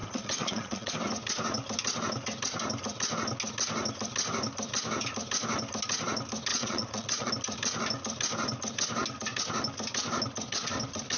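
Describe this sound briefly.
Old black horizontal diesel engine running steadily with an even, rapid beat.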